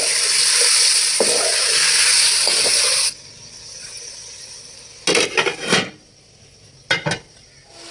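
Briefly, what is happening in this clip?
Chicken pieces and spices sizzling in hot oil in an aluminium pot, stirred with a metal spoon.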